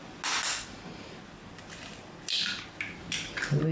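A raw egg tapped against the rim of a stainless steel mixing bowl and cracked open: a sharp tap about half a second in, then a short run of clicks about two and a half seconds in.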